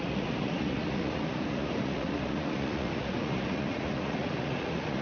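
Steady mechanical drone and din of a busy railway platform beside a standing passenger train, even throughout with no separate knocks or horns.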